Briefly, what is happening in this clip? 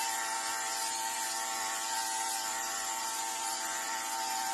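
Handheld nano mist spray gun running.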